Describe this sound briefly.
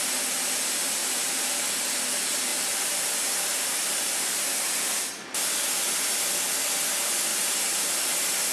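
CNC machining centre milling tough-pitch copper with carbide end mills: a steady, even hiss.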